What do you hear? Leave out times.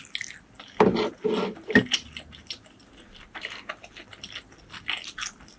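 Close-miked chewing of soft steamed dumplings: wet mouth clicks and smacks throughout.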